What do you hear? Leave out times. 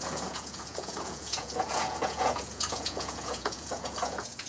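Scattered clicks and light knocks of small hardware and tools being handled while an hour meter is fitted to a bandsaw sawmill's frame, over a steady hiss of rain.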